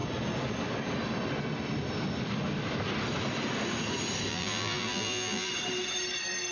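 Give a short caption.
Freight train of tank cars rolling past close by: a steady rumble and clatter of wheels on rail, with steel wheels squealing in high, shifting whines that swell and fade.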